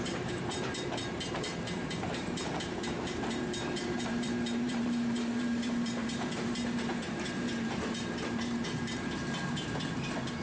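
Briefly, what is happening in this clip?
Passenger train cars rolling past on jointed rail, the wheels clicking over the rail joints.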